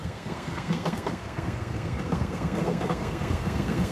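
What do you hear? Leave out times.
Hyundai Rotem diesel multiple unit passing close by: a steady low engine hum under the rumble of the cars, with sharp clicks of the wheels over rail joints.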